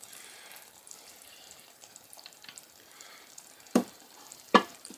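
A few seconds of very faint soft bubbling from the simmering pot of chili. Then, about four seconds in, a few sharp clacks as the glass pot lid is set down and utensils are handled.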